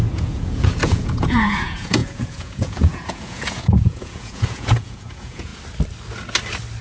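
Scattered clicks and knocks from a hand-held phone being moved about inside a car, with one louder knock about four seconds in. A low hum underneath fades after about two seconds.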